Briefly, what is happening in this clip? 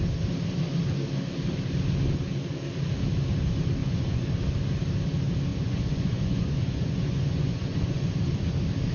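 Outboard motor running steadily at cruising speed with the boat on the plane, over the rush of water and wind rumbling on the microphone.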